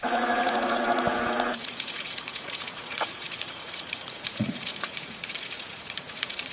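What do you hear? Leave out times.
Underwater ambience picked up by a snorkeller's camera: a steady crackle of many small clicks.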